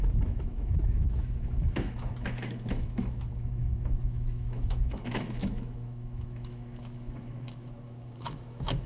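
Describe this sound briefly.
Garage door rising on its opener, a steady low motor hum with scattered clicks and knocks.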